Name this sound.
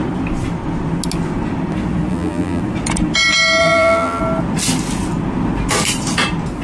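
ringing tone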